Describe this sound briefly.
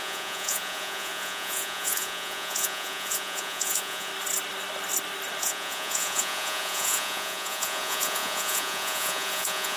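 Kitchen knife slicing thin strips from a partly frozen steak on a plastic cutting board: faint, irregular taps and scrapes as the blade goes through and meets the board, over a faint steady hum.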